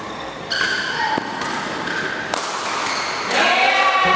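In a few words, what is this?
badminton racket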